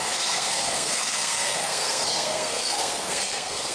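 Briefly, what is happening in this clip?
A pack of rear-wheel-drive RC drift cars sliding through a bend together.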